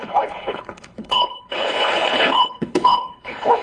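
Midland weather alert radio beeping short single-pitch key tones as its buttons are pressed, four times. A burst of static hiss from the radio sits between the first two beeps, a sign of the bad weather-band signal.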